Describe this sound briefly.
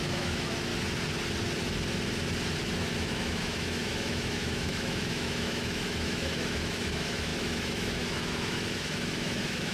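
Interior of a K-set double-deck electric train carriage: the train rolls to a stop and stands at a platform.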